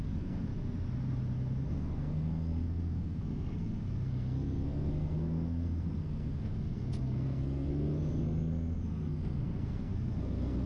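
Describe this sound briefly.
Peterbilt truck's diesel engine pulling up through the gears: the engine note climbs and drops back with each of several shifts.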